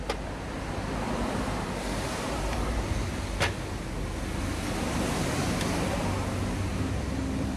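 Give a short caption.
Hands working around a car's engine bay at the valve cover and wiring harness.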